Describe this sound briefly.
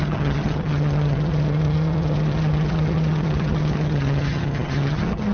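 Stock Toyota 4E-FTE turbocharged 1.3-litre four-cylinder engine running hard inside the car, its note under a heavy, constant rush of noise.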